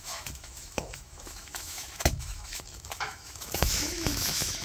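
A kitten pouncing and scrambling on a quilted pad while it plays with a fabric wand toy: a few soft thumps, the loudest about two seconds in, then rustling near the end.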